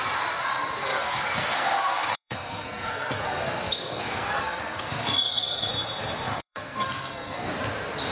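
Basketball bouncing on a wooden sports-hall floor amid spectators' chatter and calls, echoing in the large hall. The sound drops out abruptly twice, about two and a half and six and a half seconds in.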